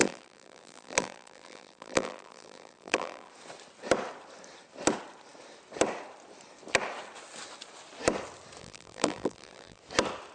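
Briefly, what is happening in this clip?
A mini parang chopping a frozen ash log.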